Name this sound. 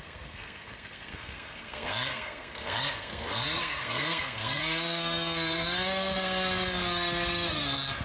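chainsaw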